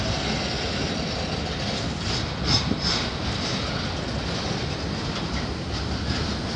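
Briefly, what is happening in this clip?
Coal train's hopper wagons rolling past with a steady rumble of wheels on rails and a clickety-clack over the rail joints.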